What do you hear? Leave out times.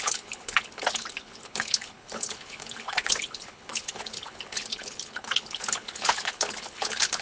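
Water dripping and trickling from a cut 3/4-inch PEX hot water line.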